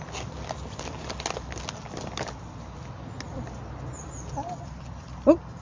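Brown hens pecking and scratching in dry litter for mealworms: a scatter of quick taps and rustles, with a brief high chirp and a soft cluck or two later on.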